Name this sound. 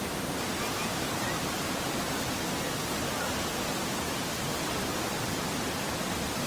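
river rapids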